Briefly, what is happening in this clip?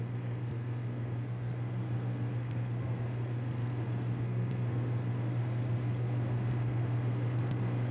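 A steady low hum with hiss underneath, slowly getting a little louder, with a few faint clicks.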